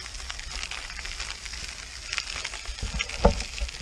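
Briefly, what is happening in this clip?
Unicycle tyre rolling over a gravel track, giving a steady crackle of crunching stones, with wind rumbling on the microphone.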